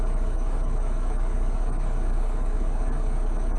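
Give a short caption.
Semi truck's diesel engine idling steadily, heard from inside the cab.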